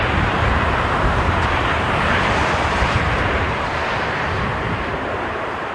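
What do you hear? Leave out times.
Airbus A380-841's four Rolls-Royce Trent 970 turbofans on final approach, passing close by.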